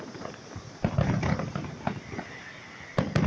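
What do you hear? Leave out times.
Fireworks display: aerial shells going off in uneven clusters of sharp bangs and crackling bursts.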